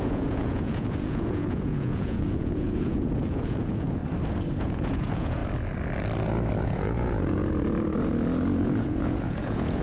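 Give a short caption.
Motocross bike engine revving hard, its pitch rising and falling over and over as the throttle is worked and gears change around the track, heard from the rider's own bike-mounted or helmet camera with heavy low rumble on the microphone.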